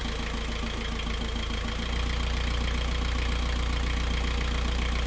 Nowe Warpno, Polska - boat arriving to port
Nowe Warpno, Poland, 20 August 2015